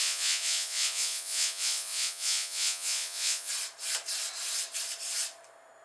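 Hand scrubbing a painted wall with a small cleaning pad: quick back-and-forth rubbing strokes, about four a second, that stop suddenly about five and a half seconds in.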